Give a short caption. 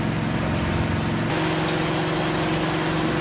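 Construction-site machinery: a small engine runs steadily with a low hum. Its mix changes and grows louder a few times.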